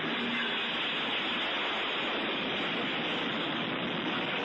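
Loud, steady static hiss, like television snow, edited in over the black screen to stand for the moment of the crash.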